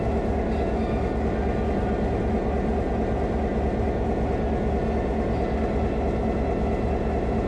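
Stationary train's locomotive engine idling: a loud, steady low rumble with an even throb and a constant hum over it.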